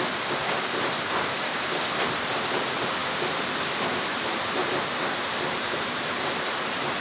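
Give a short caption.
Steady rain falling, an even hiss that neither swells nor breaks.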